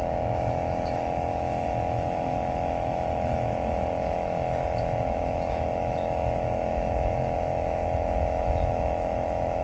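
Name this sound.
hum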